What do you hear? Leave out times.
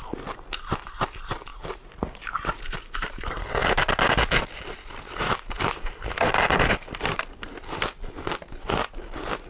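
Close-miked crunching and chewing of a block of pink frozen crushed ice, a dense crackle of ice breaking between the teeth.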